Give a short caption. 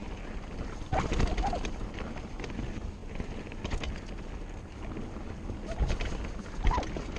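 Mountain bike ridden fast down a dirt forest trail: tyres running over the dirt with the bike rattling and knocking over bumps.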